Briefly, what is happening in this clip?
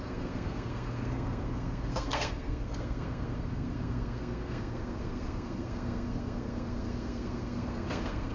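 Steady drone of commercial kitchen equipment, with a low hum that swells and fades now and then.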